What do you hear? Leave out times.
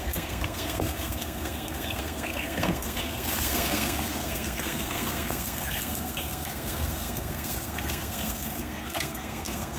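Small flock of jumbo wild-type coturnix quail in a straw-bedded pen, with faint scattered clicks, rustles and soft calls.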